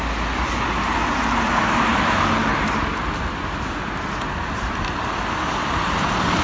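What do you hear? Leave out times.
Street traffic.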